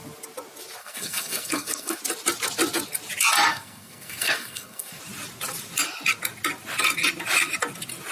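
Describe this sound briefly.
Screwdriver and small steel parts of an old safety razor blade sharpener clicking and scraping as it is taken apart: scattered sharp metallic clicks and short scraping strokes.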